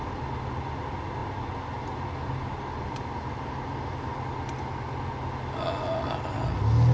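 Car engine and road noise heard from inside the cabin while driving: a steady low hum that gets louder near the end.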